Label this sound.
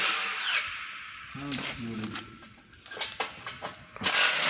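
power tool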